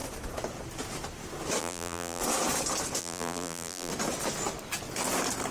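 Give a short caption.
Pigeons cooing, amid irregular swells of rustling noise.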